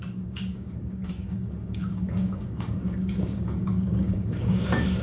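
Metal spoons clicking against ceramic soup bowls and soup being slurped from spoons: a string of small clicks with a louder slurp about four and a half seconds in, over a steady low hum.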